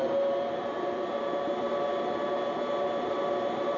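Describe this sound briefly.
A few light clatters.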